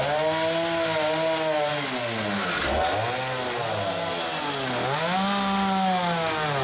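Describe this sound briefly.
Gasoline chainsaw cutting into a log wall to trim a window opening. For most of the stretch the engine note swings up and down over and over, as the saw works into the wood and eases off.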